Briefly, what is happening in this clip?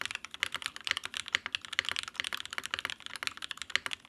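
Fast, continuous typing on a Noxary 378 mechanical keyboard with lubed Cherry Top JWK Soho switches on Gateron Yellow springs, mounted on a 5mm polycarbonate plate and capped with GMK keycaps: a dense clatter of keystrokes.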